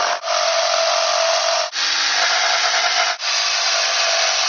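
Corded jigsaw running and cutting across the wooden slats of a pallet, a loud steady whine that drops out briefly about every one and a half seconds.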